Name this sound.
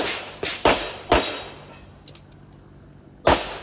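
pistol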